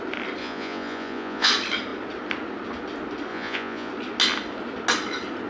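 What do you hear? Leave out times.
Metal spoons clinking and scraping on ceramic plates while eating, a scatter of sharp clinks.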